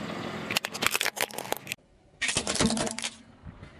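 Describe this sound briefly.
Plastic PEZ candy dispensers cracking and snapping under a car tyre.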